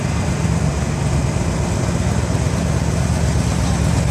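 Steady low rumble of outdoor street ambience, with no distinct single event standing out.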